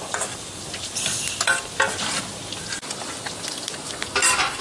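Scattered clinks and scrapes of a metal spoon against a steel bowl as a block of solid cooking fat is scraped into a hot frying pan, over a low sizzle.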